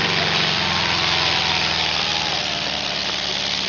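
Modified pulling tractor's racing engine running hard as it drags the weight sled: a steady engine note under a heavy hiss, fading a little near the end as it moves away.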